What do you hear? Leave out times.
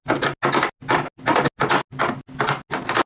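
Restocking sounds: plastic snack packages and cartons knocking and clicking as hands set them into a clear plastic organizer bin, many quick irregular taps.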